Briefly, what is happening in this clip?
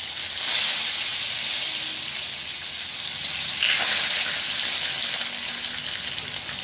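Peeled hard-boiled eggs frying in hot oil in a kadai: a steady sizzle that swells louder several times as the eggs go in and are moved about.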